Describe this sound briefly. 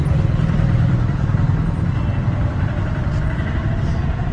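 Steady low rumble of a motor vehicle engine running.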